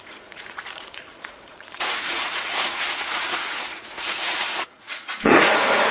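Paper towel rubbing and rustling as a gloved hand wipes the steel hammer head. About five and a half seconds in comes a sharp pop and then a steady hiss: a gas torch lighting and burning to heat-treat the hammer.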